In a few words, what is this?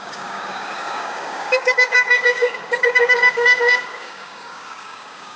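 vehicle horn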